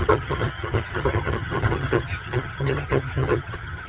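Marker pen writing on paper: a run of faint, short strokes as a couple of words are written out.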